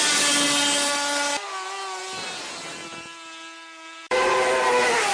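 Loud racing engines at high revs in three quick cuts. First a Kawasaki 750-engined Thai long-tail boat speeds past, its pitch falling. Then, about one and a half seconds in, comes a quieter racing motorcycle on a dirt track. Near the end another engine comes in loud.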